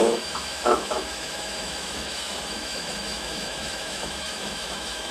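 Cordless drill running steadily with a high whine, its bit drawn back and forth along a PVC window frame's gasket channel to clear it out. Two short clatters come about half a second and just over half a second in.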